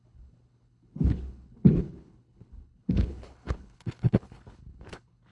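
Four heavy, dull thumps of feet on a hard floor, the second the loudest, followed by a few lighter knocks and clicks.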